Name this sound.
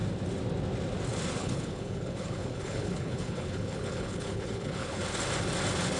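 wind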